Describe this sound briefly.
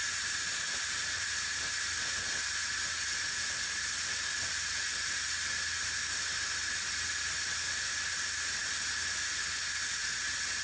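Instant Pot pressure cooker's steam release valve opened to venting, letting out a loud, steady hiss of steam with a steady high tone running under it: a quick release of the built-up pressure. The hiss starts abruptly and holds level throughout.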